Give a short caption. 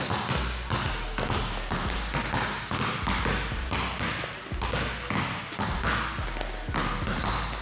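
A basketball dribbled over and over on an indoor court floor, with short high sneaker squeaks as the players shuffle and cut side to side.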